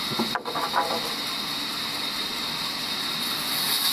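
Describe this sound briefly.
Sawmill band saw running free between cuts: its electric motor and blade give a steady hum with a high whine over it.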